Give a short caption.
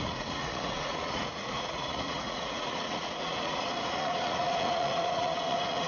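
Freight train 3090, hauled by an EF210 electric locomotive, passing close by as a long string of empty oil tank wagons rolls past.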